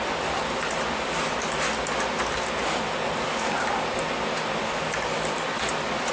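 Typing on a computer keyboard: keys clicking at an irregular pace, with a sharper keystroke about five and a half seconds in, over a faint steady hum.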